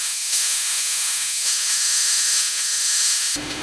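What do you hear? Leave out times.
Table saw cutting a thin strip of wood, a steady high hiss.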